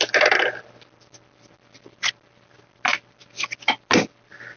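Hockey trading cards being handled and shuffled by hand: a few short, soft clicks and rustles scattered through near silence, the sharpest a little after four seconds in.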